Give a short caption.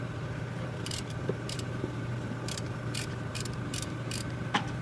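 Sharp clicks and taps of hand tools and plastic parts being worked in a car's engine bay.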